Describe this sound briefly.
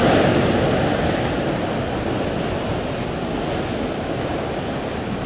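Sea surf washing against a rocky shore.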